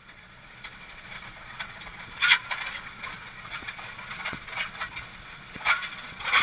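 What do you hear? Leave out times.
Rattling and clicking inside the cab of a John Deere 6170R tractor pulling a disc harrow across a field, over a steady hiss, with a few sharper cracks standing out.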